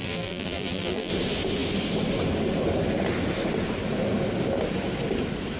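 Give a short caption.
A coupled pair of high-floor trams rolling past on the track, growing steadily louder as they come close, with a rising hiss and, later, a few sharp clicks of the wheels over the rails.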